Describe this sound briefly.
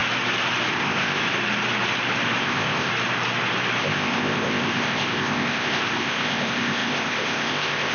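Steady rain falling on wet concrete and puddles.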